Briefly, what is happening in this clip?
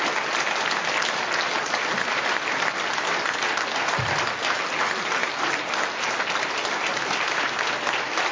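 Long, steady applause from a large audience.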